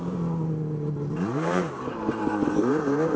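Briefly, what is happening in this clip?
Ski-Doo Summit X 800 snowmobile's two-stroke engine under way.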